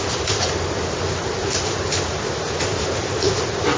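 Several faint, irregular snips of scissors cutting the corner off a hair arrow rest.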